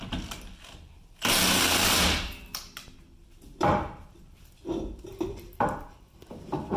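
A power impact wrench hammers for about a second, loosening the big 35 mm axle nut on the truck's front wheel hub. Several short metallic clanks follow as the socket and nut are handled.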